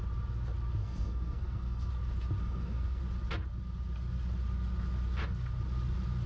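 Boat's outboard engine running steadily underway: a low rumble with a thin steady whine above it. Two short sharp knocks come about three and five seconds in.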